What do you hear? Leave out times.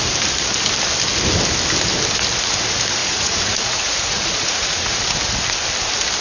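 Steady rain falling with rolling rumbles of thunder.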